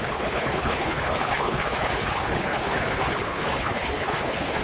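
Steady low rumble and hiss of distant road traffic, with a truck passing.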